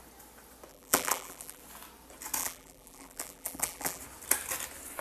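Hands working at the packing tape on a cardboard box and a utility knife slitting it open: a run of sharp clicks and short scrapes, the loudest about a second in.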